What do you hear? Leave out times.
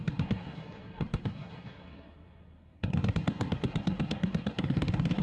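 M2 .50-calibre heavy machine guns firing from vehicle mounts.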